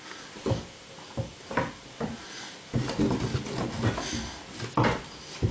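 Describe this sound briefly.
A kitten scampering, leaping and landing on a wooden floor as it play-fights with a hand, heard as a string of thumps and scuffles.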